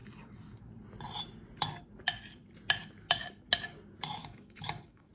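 A metal spoon clinking and scraping against a bowl while scooping rice and fish: a run of about ten sharp clicks, roughly two a second, starting about a second in.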